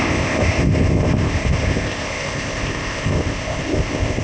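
Wind buffeting the microphone outdoors: an uneven low rumble that keeps gusting up and down.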